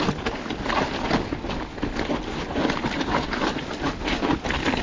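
Mountain bike clattering over a rough, rocky trail: irregular knocks and rattles from the frame, chain and tyres striking stones, over a constant low rumble.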